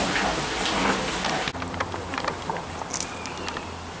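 A sharp click about one and a half seconds in, followed by scattered small clicks and taps over a faint outdoor background.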